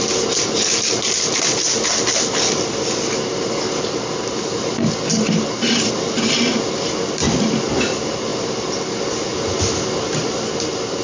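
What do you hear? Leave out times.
Small objects handled on a table.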